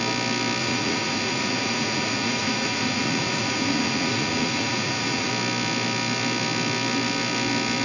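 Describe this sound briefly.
Steady electrical hum made of several constant tones over a faint hiss, unchanging throughout.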